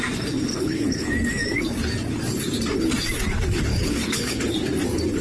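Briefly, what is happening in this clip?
Many domestic pigeons cooing together, a continuous low murmur of overlapping coos.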